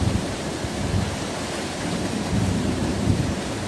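Thunder rumbling in several rolling swells over a steady background hiss.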